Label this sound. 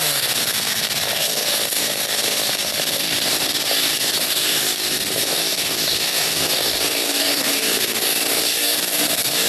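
chainsaw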